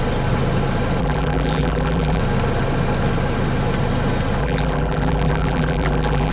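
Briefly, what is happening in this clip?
Vehicle engine idling steadily.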